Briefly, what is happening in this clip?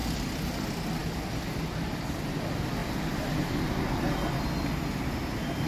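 Busy street ambience.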